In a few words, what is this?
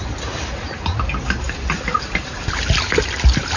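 pouring water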